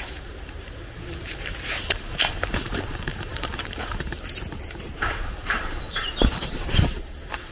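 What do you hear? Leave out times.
Footsteps of someone walking through a garden.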